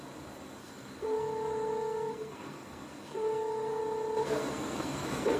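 Phone call tone: two beeps of one steady mid-pitched tone, each about a second long with about a second's gap between them. Near the end a hiss rises and there is a faint click of handling.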